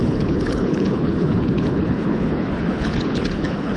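Strong wind buffeting the camera's microphone: a steady, loud, low rumble of wind noise.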